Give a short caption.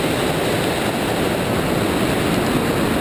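Steady rushing noise of a helicopter taking off and climbing, heard through an outside-mounted camera: rotor and engine noise mixed with heavy wind over the microphone.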